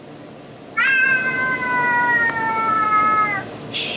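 A domestic cat giving one long, drawn-out meow that starts about a second in and slides slightly down in pitch before stopping.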